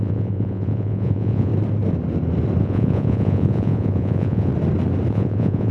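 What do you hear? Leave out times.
Honda Gold Wing Tour cruising at highway speed: a steady rush of wind on the microphone over the low, even drone of its flat-six engine.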